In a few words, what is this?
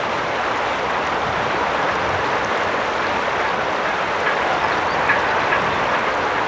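steam locomotive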